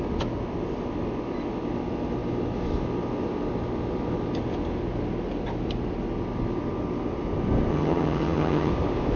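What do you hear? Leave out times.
Heat pump outdoor unit running steadily in heating mode, compressor and condenser fan humming, working normally and producing heat.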